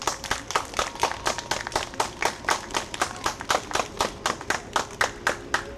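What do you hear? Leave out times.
Hands clapping in applause close to the microphone.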